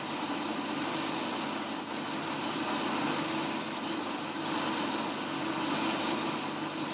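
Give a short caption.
Boxford lathe running with a cutting tool taking a cut on a spinning metal workpiece.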